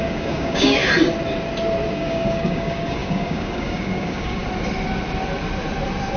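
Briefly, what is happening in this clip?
CAF Boa metro train running through a tunnel, heard from inside the car: a steady rumble of wheels on the track with the electric traction motors' whine rising in pitch as the train gathers speed, holding steady.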